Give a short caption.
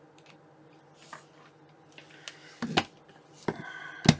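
A silicone mold full of freshly poured hot glue being tapped and patted against the desk so the glue settles and its back flattens.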